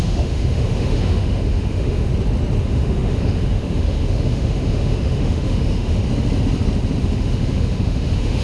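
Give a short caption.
A column of motorcycles and scooters running at idle, a steady low rumble.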